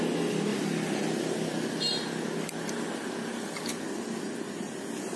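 A motor vehicle's engine running close by on the road, a steady hum that eases off in the middle and builds again near the end. Two light clicks come about two and a half and three and a half seconds in.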